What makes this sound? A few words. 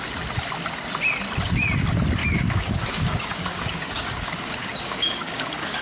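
bird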